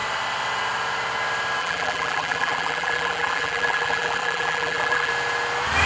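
Heavy diesel truck idling: a steady low hum with a faint held whine. About five and a half seconds in there is a brief, louder rush.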